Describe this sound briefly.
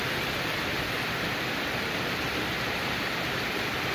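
Floodwater rushing across a street: a steady, even rushing hiss.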